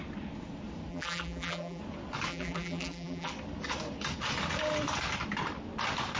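Small plastic toy kitchen pieces (cups, spoons and utensils) clattering and clicking against each other and the plastic case as a child rummages through them by hand. The clicks are irregular and grow busier about three and a half seconds in.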